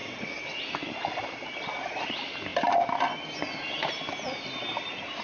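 Riverside forest ambience: repeated short rising chirps and thin high calls from forest animals over the hiss of a shallow stream, with a few clinks of plates being washed at the water's edge, the loudest about three seconds in.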